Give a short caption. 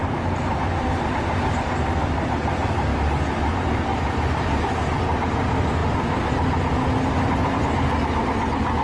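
Heavy diesel earthmoving machinery working.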